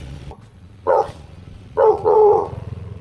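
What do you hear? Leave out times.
Rottweiler puppy giving three sharp alert barks in quick succession, the last one longer, warning off strangers.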